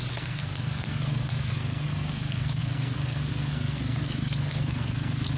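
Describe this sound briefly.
Steady outdoor background noise.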